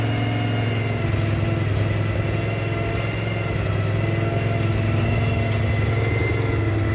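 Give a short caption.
Duqueine D08 LMP3 race car's Nissan V8 running at a steady idle.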